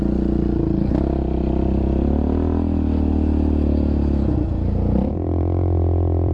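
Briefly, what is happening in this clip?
Yamaha Raptor 700R's single-cylinder four-stroke engine running under changing throttle on a dirt trail, its pitch rising and falling as the rider revs and lets off.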